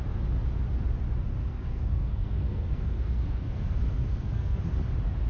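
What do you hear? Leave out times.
Steady low rumble of a BC Ferries car ferry under way, its engines and propeller wash churning the water astern.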